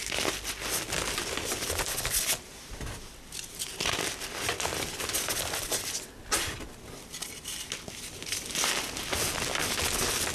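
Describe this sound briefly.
Blocks of reformed gym chalk crushed and crumbled between the hands into powder: dry crunching and crackling in handful after handful, with brief pauses between.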